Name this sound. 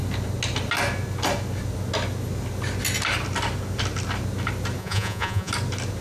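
nut driver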